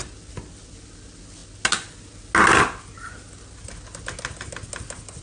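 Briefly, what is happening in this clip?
A metal mesh flour sieve being handled and tapped over a glass mixing bowl.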